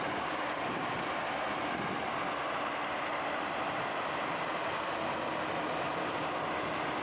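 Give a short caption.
Maxxi Bimo combine harvester running steadily while harvesting rice.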